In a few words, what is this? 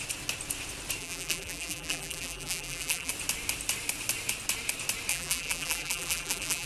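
computer keyboard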